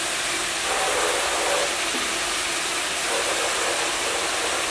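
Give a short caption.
Chopped meat sizzling in hot oil in a large steel pot as it is stirred with a metal ladle.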